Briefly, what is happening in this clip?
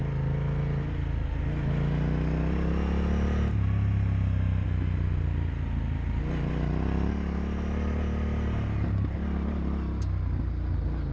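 Yamaha Ténéré 700's parallel-twin engine running under load while riding off-road, its revs rising and falling again and again with the throttle.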